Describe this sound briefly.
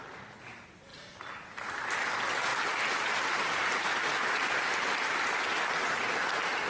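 Audience applauding.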